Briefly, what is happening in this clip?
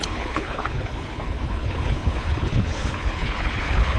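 Wind buffeting the microphone over mountain bike tyres rolling on a loose gravel dirt road, with scattered clicks and rattles from stones and the bike.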